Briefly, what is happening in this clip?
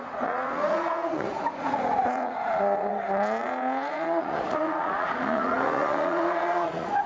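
Nissan 350Z drift car's engine revving hard, its pitch climbing and dropping again and again as the throttle is worked through the slides, with the rear tyres spinning and squealing on the asphalt.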